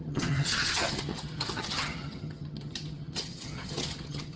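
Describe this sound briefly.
Foil wrapper of a Pokémon trading card booster pack being torn open and crinkled by hand. It comes in several separate bursts of crinkling.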